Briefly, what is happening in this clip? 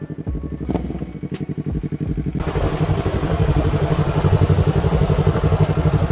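Yamaha MT-03 parallel-twin engine running as the bike is ridden.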